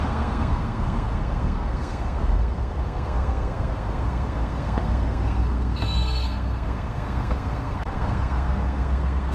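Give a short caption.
Steady city street traffic, with a low engine rumble from passing vehicles.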